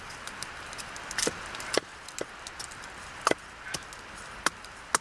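A blade chopping and splitting thin wooden sticks against a wooden stump to make roasting skewers: about half a dozen sharp wooden knocks at irregular spacing.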